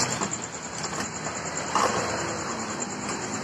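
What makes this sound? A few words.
passing vehicle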